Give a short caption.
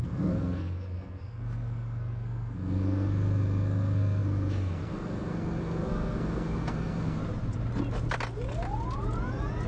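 Bugatti Chiron Super Sport's quad-turbo W16 engine and the Rimac Nevera at a drag-race start line: engine note held at raised revs, stepping up and down.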